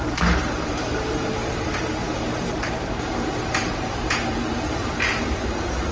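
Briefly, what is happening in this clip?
Doors or lids being handled in a laundry closet.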